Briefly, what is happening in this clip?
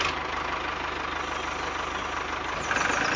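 Miniature clay bricks being set down one at a time on a wooden trolley bed.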